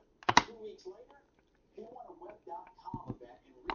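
Sharp knocks and clicks from cardboard card boxes and holders being handled and set down on an aluminium briefcase: one loud knock about half a second in, then a few lighter clicks near the end. Faint voices can be heard in the background.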